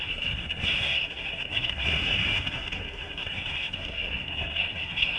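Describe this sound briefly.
Wind buffeting the camera microphone in gusts, with water rushing and splashing against a wooden sea kayak's hull as it is paddled through choppy, wind-driven waves.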